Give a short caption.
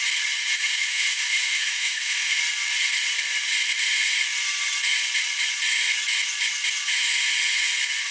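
A power saw with a sliding sled cuts a small wooden piece, its motor humming under the choppy cutting noise. After a short, quieter pause, a homemade disc sander runs steadily with a thin whine as a small piece of wood is pressed against the spinning disc.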